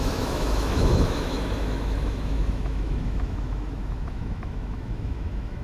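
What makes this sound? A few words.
bicycle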